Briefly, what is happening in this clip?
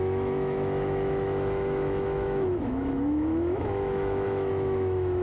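Race jet boat's engine running hard at high revs, heard from on board.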